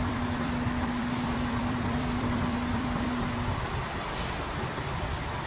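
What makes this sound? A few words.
machinery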